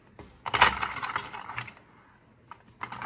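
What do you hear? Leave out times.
Hard plastic toy pieces being handled: irregular clicks, taps and light rattles as toy figures are pushed into and moved around on a plastic playset base.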